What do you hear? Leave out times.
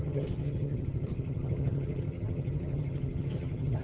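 Steady low drone of an idling engine, running evenly without change, with faint voices in the background and a couple of short knocks.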